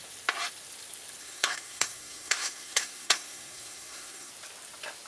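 Chopped onions sizzling steadily in hot oil in a cast-iron Dutch oven while a spoon stirs them, scraping and knocking against the pot about eight times.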